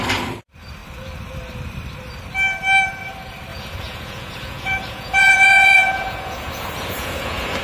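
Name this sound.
train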